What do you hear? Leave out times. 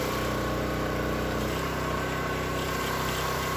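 Small gasoline engine of a hydraulic log splitter running steadily, its note shifting slightly a few times as the ram is worked through logs, with a few light knocks.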